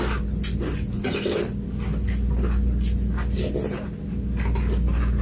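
Eating at the table: chewing of rice balls and scattered light clicks of spoons and chopsticks against bowls, over a steady low hum.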